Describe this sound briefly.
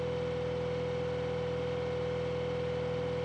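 Cat 259D compact track loader's diesel engine running steadily with a strong, even whine.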